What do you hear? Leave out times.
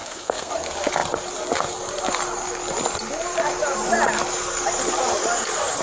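Footsteps crunching through snow, with rustling of the body-worn camera against clothing and indistinct voices.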